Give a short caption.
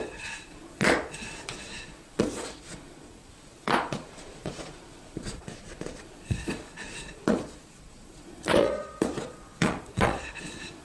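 Wooden rolling pin knocking and rolling on a wooden board as dough rounds are rolled out and stacked by hand.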